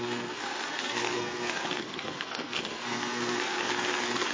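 High-voltage electric arc at a pole-top insulator on a distribution line. It gives a low electrical buzz that comes and goes in spells of about a second, three times, over a constant hiss.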